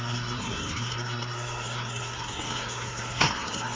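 Hoist motor of a homemade dog elevator running steadily with a low hum as it lifts the wooden cage on its cable, with one sharp knock about three and a half seconds in.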